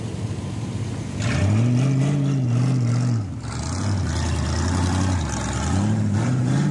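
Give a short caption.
Four-wheel-drive SUV engine working in sand: a steady engine hum.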